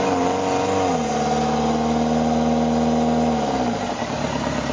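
Engine of a small off-road 4x4 revved hard as it tries to climb out of a muddy ditch. It is held at steady high revs for a couple of seconds, then drops back toward idle near the end.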